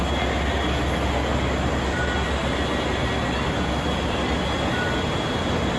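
Steady low rumble and hiss of background noise, with a short, faint high beep about every two and a half seconds.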